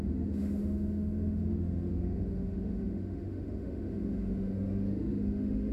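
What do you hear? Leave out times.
Car engine and road rumble heard from inside the moving vehicle. The low rumble is steady, and the engine note climbs and drops several times as the car speeds up and slows.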